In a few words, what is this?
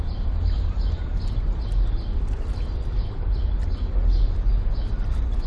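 bird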